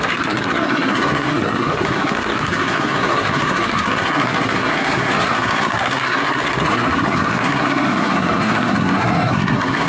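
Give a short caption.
Single-cylinder diesel engines of two-wheel walking tractors (Kubota power tillers) running under load while hauling rice-laden trailers through deep mud.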